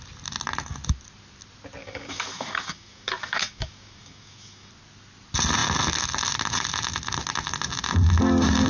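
A 7-inch vinyl single being swapped on a turntable: scattered clicks, taps and scrapes of the record being handled, then a brief near-silent gap. About five seconds in, the stylus drops into the groove and crackling surface noise starts suddenly. Near the end, the next ska record starts playing with a heavy bass line.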